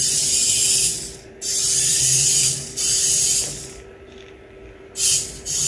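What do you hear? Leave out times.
Tiny electric drive motor and gears of a Diatone SNT R27 1/100-scale FPV RC car whirring in bursts as the throttle is applied and released.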